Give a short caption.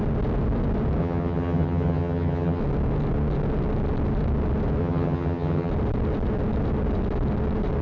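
Electric motors and propellers of a small radio-controlled aircraft carrying the camera, running at a steady speed: a loud, steady buzzing hum over rushing noise, overloading the recording.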